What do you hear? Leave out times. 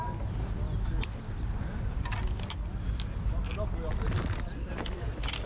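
Low rumble of wind buffeting the microphone and rustle of the camera being carried while walking, with scattered clicks and knocks throughout.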